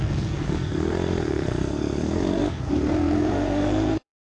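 Motocross minibike engine revving hard under acceleration, its pitch rising and falling. A short break comes a little after halfway, then it runs on at a higher, steadier pitch. Wind rushes over the microphone, and the sound cuts off suddenly about four seconds in.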